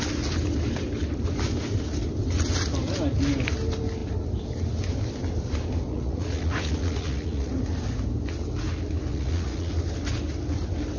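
Footsteps and the rustle of tall grass as people walk along an overgrown path: irregular soft steps and swishes over a steady low rumble.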